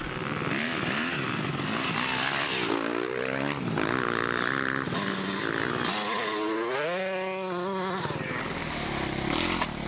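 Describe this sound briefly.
Quad (ATV) engine running under way off-road, its pitch rising and falling repeatedly with the throttle, over a steady rush of noise and the odd knock and rattle.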